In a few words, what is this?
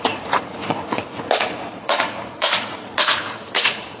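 footsteps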